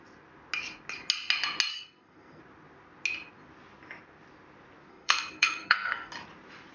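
Small glass bowl clinking and knocking as rice flour is tapped out of it into a bowl of marinated chicken. A quick run of sharp clinks comes about a second in, a single one after three seconds, and another cluster past five seconds.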